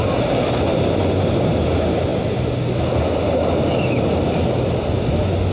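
Steady wind noise on the microphone over the wash of small surf on a choppy sea.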